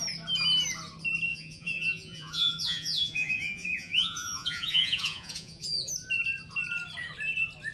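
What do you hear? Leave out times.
Several caged oriental magpie-robins singing over one another without pause: a dense mix of loud whistled phrases, pitch glides and fast runs of repeated notes.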